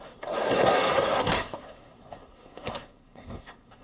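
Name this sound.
box lid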